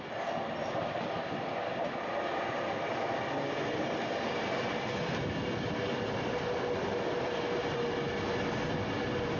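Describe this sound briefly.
A train running close by.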